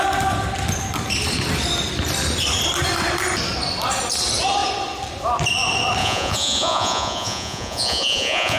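Basketball bouncing on a hardwood gym floor during a pickup game, with players' voices and calls echoing in the large hall.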